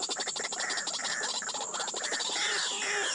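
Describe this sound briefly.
White-breasted waterhens calling.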